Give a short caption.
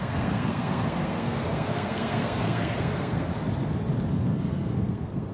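Wind buffeting the microphone of a camera on a moving bicycle, with road traffic passing.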